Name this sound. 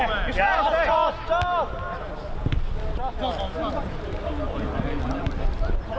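shouting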